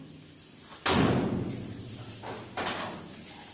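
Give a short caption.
About seven heavy bangs on car-body sheet metal at irregular spacing, each ringing briefly.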